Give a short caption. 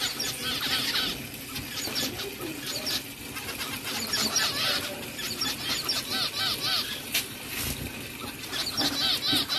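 Zebra finches calling and chattering.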